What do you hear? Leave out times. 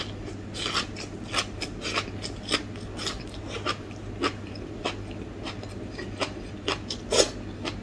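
A person chewing food, with many small crunches and mouth clicks and a few louder bursts.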